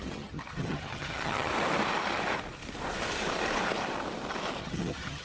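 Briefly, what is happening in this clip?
Skis sliding and scraping over hard-packed groomed snow, the hiss swelling and easing with each turn, mixed with wind buffeting the microphone.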